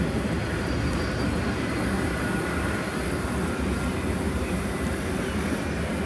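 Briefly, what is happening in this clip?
Steady low rumble of a distant container freight train rolling through the town.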